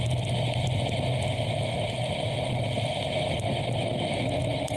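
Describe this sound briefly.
Steady road and traffic noise heard from a bicycle riding along a road: a constant rush of noise.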